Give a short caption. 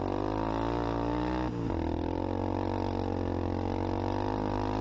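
Engine of an off-road racing machine at full effort on an ice track, revving up and dropping back again and again.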